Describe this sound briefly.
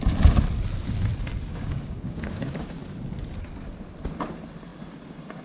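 Mountain bikes riding past over loose loam and dry leaf litter: tyres crunching and drifting, with scattered clicks and knocks.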